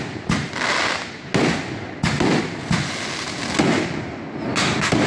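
Gunfire from a staged assault demonstration: about nine sharp shots at uneven spacing, each with a short echo.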